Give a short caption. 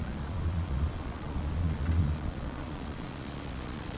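Crickets and other insects chirping steadily in a high, even chorus.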